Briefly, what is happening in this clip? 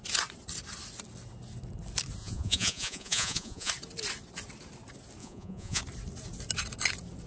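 Metal clam rake digging and scraping through a mudflat bed of broken shells: sharp crunches and clinks of shell come in quick flurries with short pauses between.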